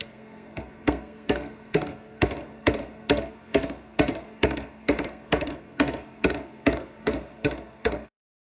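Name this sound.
hand file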